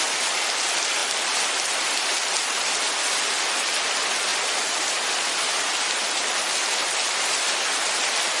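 Muddy floodwater rushing fast down a drainage ditch swollen to overflowing by a cloudburst: a loud, steady rushing noise of running water.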